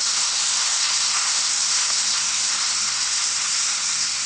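Marinated oxtail searing in a hot cast iron skillet: a loud, steady sizzle that starts suddenly as the piece goes into the pan and eases off slightly.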